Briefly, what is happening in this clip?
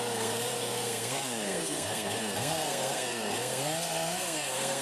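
Stihl MS 400 C chainsaw's two-stroke engine running under load as it cuts wood, its pitch dipping and climbing again and again as the chain bites.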